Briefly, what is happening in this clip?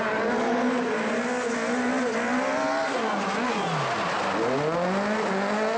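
Peugeot 208 rally car's engine running hard on a gravel stage, its note stepping up and down through gear changes.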